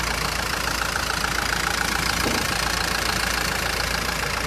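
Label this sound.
diesel engine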